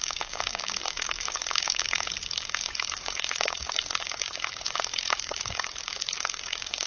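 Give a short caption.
Tabletop pot fountain running: water pouring from a tilted jug into a bowl and spilling into the basin below, a steady trickle with many small splashes.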